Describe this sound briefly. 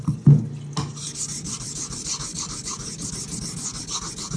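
A knife blade in A2 steel being honed on a wet Naniwa Chosera 400-grit waterstone: quick, scratchy strokes of steel on stone that grind the microchips off the edge.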